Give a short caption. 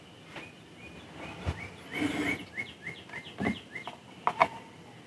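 Light clicks and taps of model-kit parts being handled and pressed into place on the sculpture.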